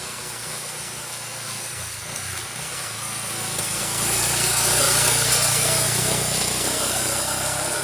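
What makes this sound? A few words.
motorcycle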